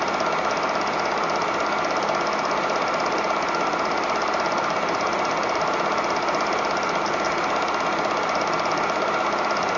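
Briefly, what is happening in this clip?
Super 8 film projector running with a steady mechanical whir.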